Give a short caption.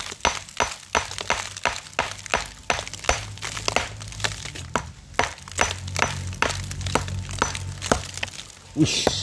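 A small hammer tapping and chipping at a block of pale, chalky rock.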